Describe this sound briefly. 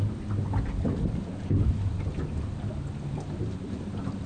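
Wind buffeting the microphone and water slapping against the boat hull.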